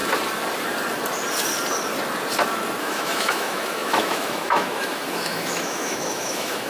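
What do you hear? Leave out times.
Insects droning steadily at a high pitch.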